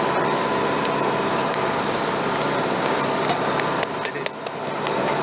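Steady running noise inside the carriage of a Northern Class 150 diesel multiple unit on the move: the hum of its underfloor diesel engine and the rumble of the wheels on the track. A quick run of four or five sharp clicks comes a little past halfway.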